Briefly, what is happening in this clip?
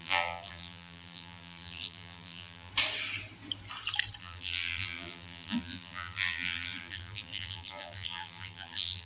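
Metal spoon stirring and scooping rice in a pot of liquid.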